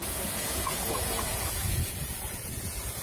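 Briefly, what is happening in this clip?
Steam hissing from a small steam locomotive.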